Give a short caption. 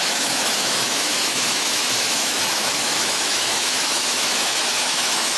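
Turbocharged super stock diesel pulling tractor under full power on a pull.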